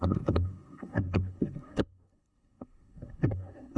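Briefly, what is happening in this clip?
Muffled underwater sound picked up by a camera in a waterproof case submerged in a river.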